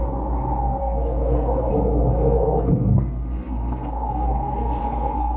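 Rainforest insect chorus: steady overlapping drones at a few pitches, with a thin high whine above them.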